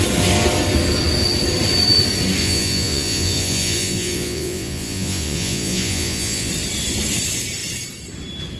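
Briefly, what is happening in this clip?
Freight train's tank cars and covered hopper cars rolling past close by: a steady rumble of steel wheels on rail.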